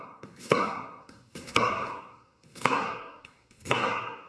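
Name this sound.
knife chopping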